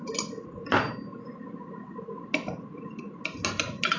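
Metal knocks and clinks of a 14-litre Irani-style pressure cooker's lid being set on the pot and its bridge clamp fitted. There is one sharp knock about a second in, a lighter one later, and a quick cluster of clicks near the end.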